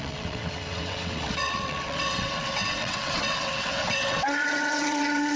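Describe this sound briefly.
Steam whistle of Baldwin-built ex-Norfolk and Western class M 4-8-0 No. 475 blowing long, long, short, long, the standard signal for a grade crossing, over the clatter of the passenger coaches rolling past on the rail joints. The train's rumble is heard before the whistle starts and after it stops.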